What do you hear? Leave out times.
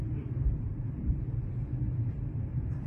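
Tatra tram running on the track, a steady low rumble of wheels and running gear.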